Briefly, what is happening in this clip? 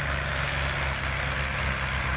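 Tractor diesel engine working hard under heavy load, hauling an overloaded sugarcane trolley.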